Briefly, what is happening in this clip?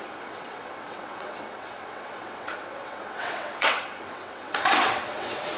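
Wire roasting rack clanking in a glass roasting dish as a whole raw chicken is set onto it.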